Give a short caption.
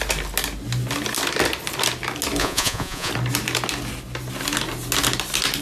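Crinkling of a plastic MRE flameless ration heater bag being folded over and handled, irregular and continuous; water has just been added, starting the heater.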